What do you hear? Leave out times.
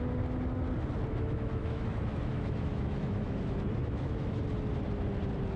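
A vehicle engine running continuously through a lap on a racetrack.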